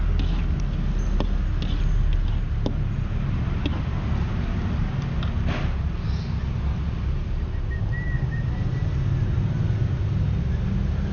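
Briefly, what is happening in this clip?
Spice paste with shallots and bay leaves being stir-fried in an aluminium wok.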